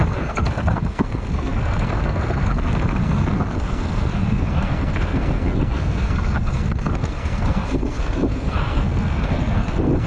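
Wind buffeting the microphone of a bike-mounted camera during a fast mountain bike descent, with knobby tyres rolling over dirt and the bike clattering and rattling over bumps.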